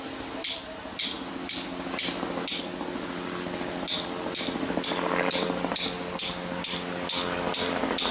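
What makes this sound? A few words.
hammer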